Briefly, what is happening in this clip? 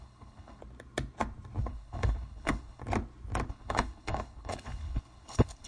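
Precision screwdriver clicking and ticking as it turns small captive screws out of a MacBook's metal access bracket, in three runs of rapid clicks with short pauses between them.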